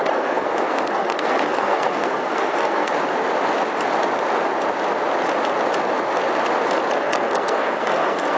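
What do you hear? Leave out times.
Steady rushing of air and propeller noise from an electric RC plane in flight, picked up by the camera riding on the plane. Faint scattered high ticks sound over it.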